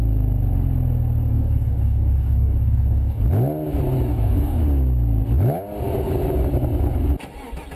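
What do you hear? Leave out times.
Porsche Boxster S 3.2-litre flat-six breathing through a Milltek cat-back exhaust and Cayman manifolds, heard close at the tailpipes.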